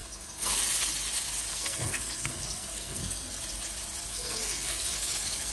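Chopped red onions sizzling in hot oil with ginger-garlic paste in a non-stick wok; the sizzle jumps up suddenly about half a second in as the onions go into the pan, then holds steady.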